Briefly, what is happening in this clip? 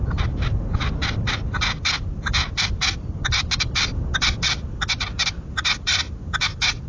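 Red-legged partridge giving its rhythmic call.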